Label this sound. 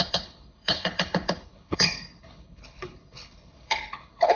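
jar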